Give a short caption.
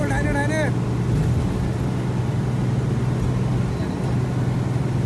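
A road vehicle's engine and road noise drone steadily while driving at speed.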